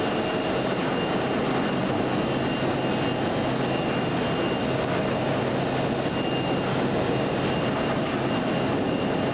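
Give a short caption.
Vegetable sorting line running: conveyors and a roller sizing table making a steady mechanical din, with a constant low hum and a faint high whine.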